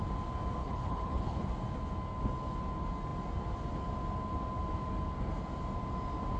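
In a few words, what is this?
electric train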